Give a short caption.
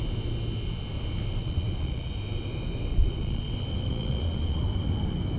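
Night chorus of crickets and other insects, several steady high shrill tones, over a low rumble.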